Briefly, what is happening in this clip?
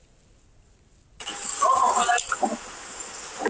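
Loud, harsh voice-like sounds in four bursts.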